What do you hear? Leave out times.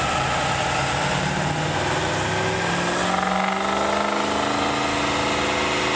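2005 Ford F-350's 6.0 L Power Stroke turbo-diesel V8 running hard on a chassis dyno.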